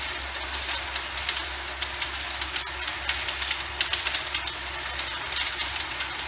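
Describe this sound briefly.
Antonio Carraro TRX 9900 tractor running with its rotavator tilling soil: a steady low engine sound with continual irregular clattering from the working tiller.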